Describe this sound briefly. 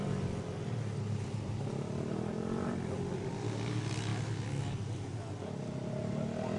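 Dirt bike engine revving up and falling back over and over as the motorcycle accelerates down the straights and shuts off into the turns of a dirt track.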